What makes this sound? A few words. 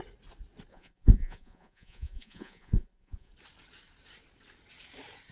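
pressure sprayer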